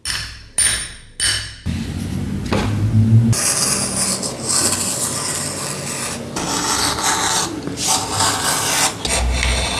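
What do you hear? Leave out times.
Leather being rubbed and pressed by hand with scraping noises.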